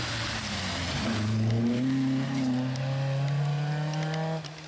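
Volvo 240 rally car passing at speed on a wet gravel road, its engine held at high revs. A hiss of water spray from the tyres runs through the first second and a half, the engine note shifts about a second in and then climbs slowly, and it drops away sharply near the end.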